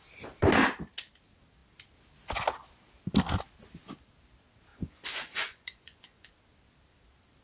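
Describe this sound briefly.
Hammer striking a small metal bracket against a metal surface.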